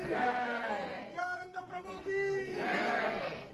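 A group of voices chanting loudly together, held notes alternating with phrases that rise and fall.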